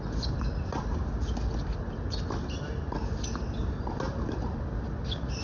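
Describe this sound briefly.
Tennis rally on a hard court.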